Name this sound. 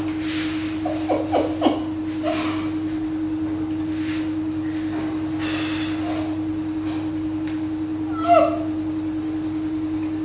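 hum and eating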